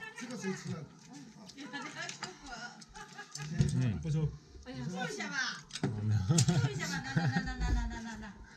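Several people talking, with some laughter and a few sharp clicks.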